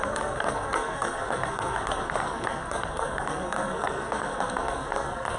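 Spectators applauding, a steady patter of many irregular hand claps.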